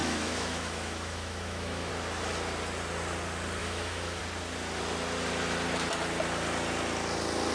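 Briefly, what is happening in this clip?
Turbocharged 3.6L Jeep Wrangler V6 idling steadily as it warms up after first startup with a newly installed turbo kit, running until the thermostat opens.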